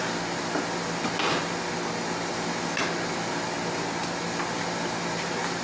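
A steady mechanical hum with a sharp knock a little under one and a half seconds in and a smaller knock about a second and a half later.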